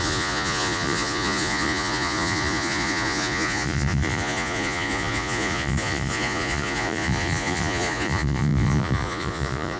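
Tractor engine running steadily, with a few dull low thumps, the loudest near the end.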